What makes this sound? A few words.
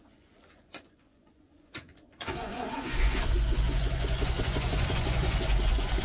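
truck engine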